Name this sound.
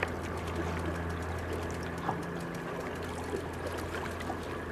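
boat engine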